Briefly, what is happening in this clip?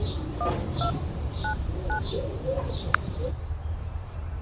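Birds singing in the background.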